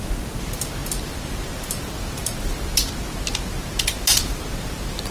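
A few sharp computer mouse button clicks, spread over the second half, the loudest a little past four seconds in.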